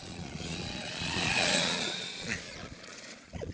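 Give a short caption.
Traxxas X-Maxx electric RC monster truck driving on a gravel road, its motor running at changing speed with tyres on gravel.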